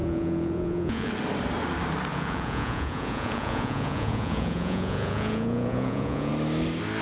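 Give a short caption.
Audi S6's twin-turbo 4.0 TFSI V8 through an aftermarket Unitronic turbo-back exhaust, accelerating hard with the engine note climbing in pitch again and again.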